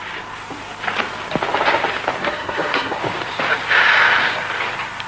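Crackle and scattered clicks from an old film soundtrack over its noise floor, with a short breathy hiss about four seconds in.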